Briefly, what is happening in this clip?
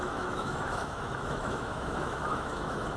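Volkswagen 17-230 OD city bus under way, its engine and road noise heard inside the passenger cabin as a steady rumbling drone with a faint hum.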